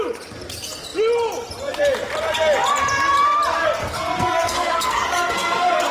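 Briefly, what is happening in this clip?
A basketball bouncing on a hardwood court during live play, with players' and spectators' voices echoing in a large gym hall.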